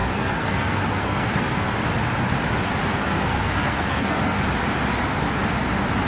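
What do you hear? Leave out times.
Steady hiss of distant road traffic, running evenly throughout.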